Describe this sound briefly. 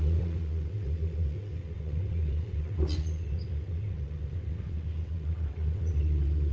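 A Jeep's engine running at low revs under load as it crawls up a rocky trail.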